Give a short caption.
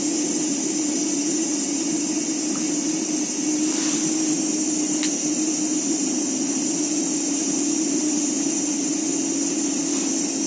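A steady mechanical whirring hum with a hiss above it, unchanging throughout.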